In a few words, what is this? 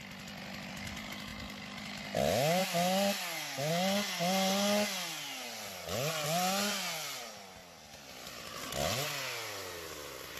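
chainsaw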